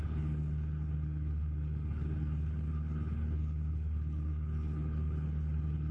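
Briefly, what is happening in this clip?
Piper PA-30 Twin Comanche's two four-cylinder Lycoming engines and propellers droning steadily, heard from inside the cabin, with a faint high tone coming and going.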